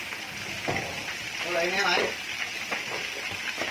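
Chicken wings sizzling steadily as they deep-fry in hot oil in an aluminium wok, with a metal ladle stirring through them. There is one sharp click just after two seconds in.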